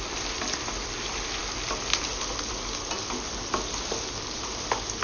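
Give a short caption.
Chopped small onions, curry leaves and green chillies sizzling in hot sesame oil in a steel kadai as a wooden spatula stirs them, with scattered small ticks and scrapes.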